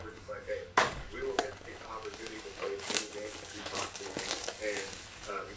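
Scattered clicks, taps and crinkling of plastic trading-card supplies (top loaders and sleeves) being picked up and handled on a table, with a faint background voice underneath.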